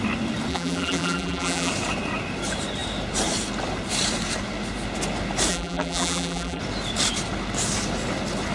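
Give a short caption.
Irregular rustles and light clicks of hands handling a float fishing rod and line close to the microphone.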